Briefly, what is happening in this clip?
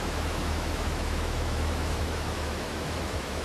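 Steady, loud rushing noise of storm-force wind and surf, with a low hum underneath.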